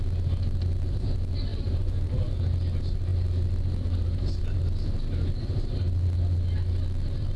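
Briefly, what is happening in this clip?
Passenger ferry's engines running at a steady cruise, a constant low drone with a haze of water and wind noise over it.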